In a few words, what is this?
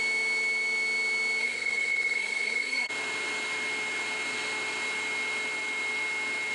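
carpet cleaner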